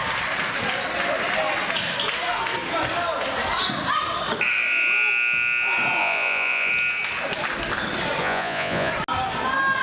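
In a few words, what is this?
buzzer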